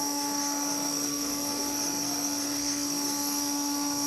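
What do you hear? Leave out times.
Zuccato Energia ZE-150-LT ORC power module running: a steady, high-pitched machine whine made of several constant tones.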